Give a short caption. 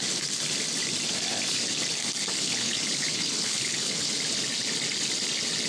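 Steady trickling of water, with scattered faint clicks and crunches as a Galapagos giant tortoise bites and chews leaves.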